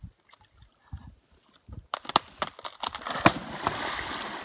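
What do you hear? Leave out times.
A few sharp knocks and cracks.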